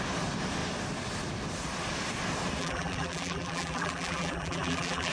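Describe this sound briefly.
Airbus A319 airliner's jet engines running at taxi power as it rolls past close by: a steady, even rush of engine noise with a faint whine.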